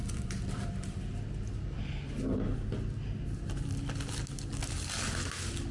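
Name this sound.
plastic wrap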